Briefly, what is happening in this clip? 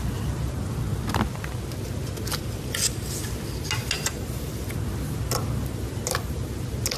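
Fingers pressing, squeezing and folding soft glossy slime, giving about a dozen faint, irregular sticky clicks and pops.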